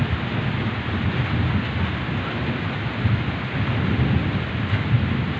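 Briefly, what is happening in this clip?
Steady heavy rain.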